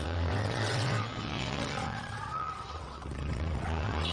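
Motorcycle engine revving, its pitch climbing about a second in and falling back, then running on steadily. A sharp knock comes near the end.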